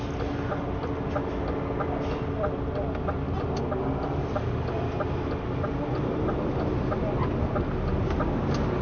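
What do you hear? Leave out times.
Heavy goods vehicle's engine running steadily at low revs, heard from inside the cab.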